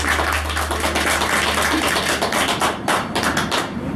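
Small audience clapping by hand. The applause thins out, ends with a few loud last claps, and stops about four seconds in.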